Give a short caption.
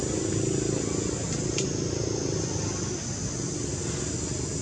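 Steady high-pitched insect chorus over a low background rumble.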